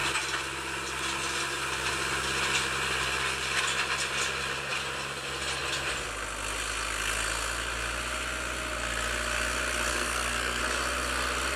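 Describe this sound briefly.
Fiatagri 80-90 tractor's diesel engine running steadily under load while pulling a five-tine Alpego KD5 subsoiler through the soil.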